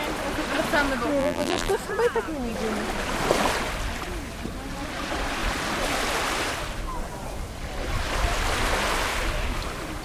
Baltic Sea Sound May 2022
Walking on the beach between Gdynia and Sopot. Baltic Sea May 2022. Sounds from the beach. Voices of children laughing. A group of youngsters throws a friend in his clothes into the sea. The sound of waves. Hustle and bustle of children and people.